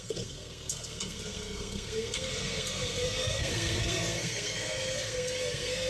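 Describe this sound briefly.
Kubota tractor's diesel engine running steadily under load while plowing.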